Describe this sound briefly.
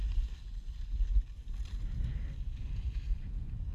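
Wind buffeting the microphone of a moving skier, a heavy low rumble, with the hiss and scrape of skis on snow.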